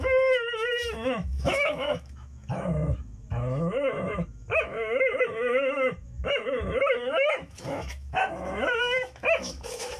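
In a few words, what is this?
dog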